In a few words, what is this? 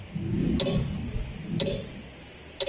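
timer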